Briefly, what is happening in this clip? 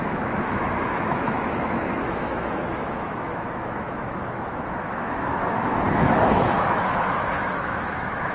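Road traffic on a multi-lane street: a steady wash of car noise.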